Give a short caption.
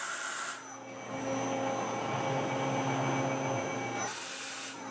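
Doosan MX2500 LST multi-axis CNC lathe running: a steady motor hum and whine that shifts in pitch in a repeating cycle.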